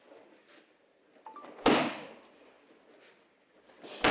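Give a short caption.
Kicks landing one after another on hand-held karate kick pads.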